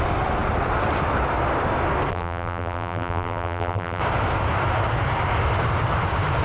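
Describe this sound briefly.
Airliner jet engines running, a steady loud roar, mixed with heavy wind buffeting the microphone in a storm.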